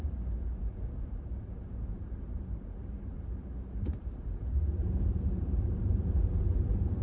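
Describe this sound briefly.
Low rumble of a car driving, heard from inside the cabin: engine and road noise that swells and eases several times as the car moves through city traffic.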